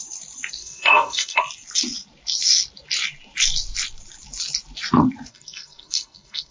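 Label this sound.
chopsticks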